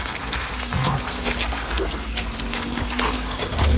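Dogs splashing and padding through shallow water and over wet gravel, with a dull low thump near the end.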